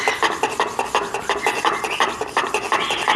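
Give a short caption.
A garlic clove being ground between two stones in a bowl of water.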